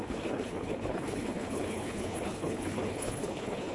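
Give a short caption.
Beker Cross 150cc motorcycle running along a dirt track at a steady pace, its engine note holding steady for most of it, with heavy wind noise on the microphone.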